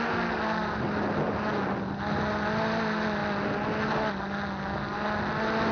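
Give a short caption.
Brushless motors and propellers of an F450 quadcopter whining steadily, their pitch constantly rising and falling as the flight controller adjusts motor speeds to hold the drone steady in strong wind. Wind buffets the onboard microphone.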